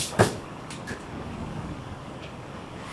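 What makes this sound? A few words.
air tool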